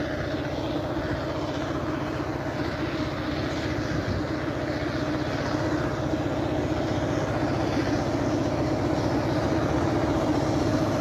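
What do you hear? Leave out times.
ADIF class 310 diesel locomotive hauling six loaded ballast hopper wagons, approaching with a steady engine drone that grows gradually louder as it nears.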